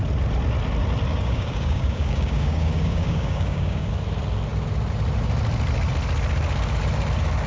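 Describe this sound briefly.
Piston engines of several propeller warplanes running together on a carrier flight deck: a dense, steady low rumble with a constant rush of noise over it.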